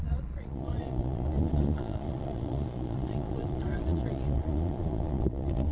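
Wind buffeting the camera's microphone outdoors: a steady, rumbling low noise with faint voices in the background.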